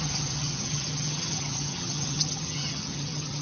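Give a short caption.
Lake water sloshing and splashing as monkeys swim and clamber around a half-submerged log, with three sharper splashes and a steady low hum underneath.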